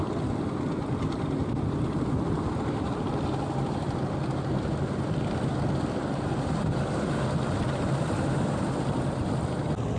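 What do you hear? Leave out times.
Motorised outrigger fishing boats running their engines through rough, breaking surf: a steady mix of engine noise, surging waves and wind, with a few brief knocks.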